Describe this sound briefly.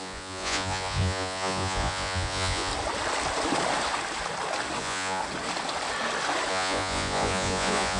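Water splashing and sloshing as an elephant calf wallows and wades in a shallow muddy waterhole.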